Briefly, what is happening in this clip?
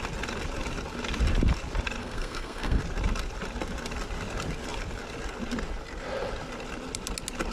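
Mountain bike being ridden over rough ground.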